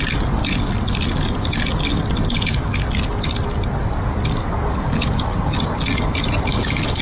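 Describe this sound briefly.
Bicycle rolling over paving tiles: a steady low rumble with irregular rattling clicks from the bike.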